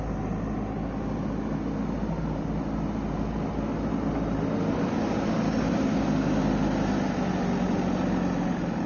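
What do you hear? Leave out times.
JCB 3DX backhoe loader's diesel engine running steadily under load as the machine works loose earth.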